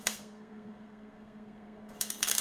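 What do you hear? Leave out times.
Arc welding on steel.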